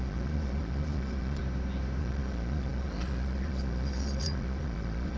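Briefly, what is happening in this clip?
An engine running steadily with a slow, even throb.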